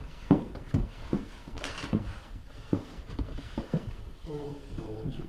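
Hard-soled shoes stepping on wooden floorboards, a string of uneven knocks as someone walks slowly along a line, with quiet voices in the room and a voice rising near the end.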